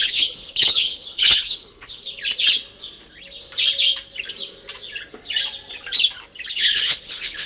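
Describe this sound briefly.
A group of budgerigars chirping and chattering in short, quick, high calls, with sharp clicks between them.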